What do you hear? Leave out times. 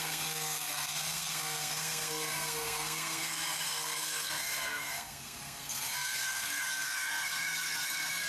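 A power tool working on a truck cab's thin sheet steel, running loud and steady with a few brief breaks.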